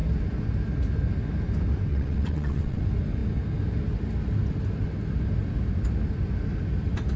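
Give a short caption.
Steady low rumble inside the cabin of an Airbus A380 descending to land: engine and airflow noise heard through the fuselage, with a faint thin whine above it.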